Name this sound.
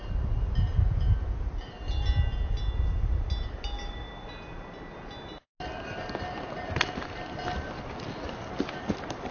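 wind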